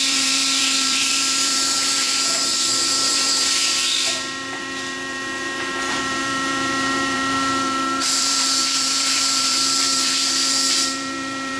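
A hybrid CNC tube bender running a bend cycle on rectangular steel tubing: a steady machine hum from its hydraulic pump, broken by two stretches of loud hissing of a few seconds each, one near the start and one about two-thirds of the way through.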